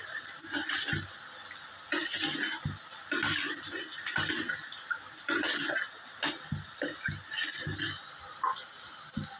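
A spoon stirring a watery tamarind and chilli kulambu base in a stainless steel bowl: liquid sloshing, with irregular light clinks and scrapes of the spoon against the bowl.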